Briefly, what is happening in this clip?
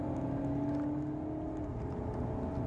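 A car's 2.0-litre four-cylinder turbodiesel engine, heard from inside the cabin. It idles with a few clicks.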